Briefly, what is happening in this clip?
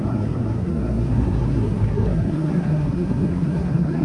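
Twin radial engines of a Lockheed Model 12 running steadily while the plane taxis, heard from inside the cabin as a loud, even low hum.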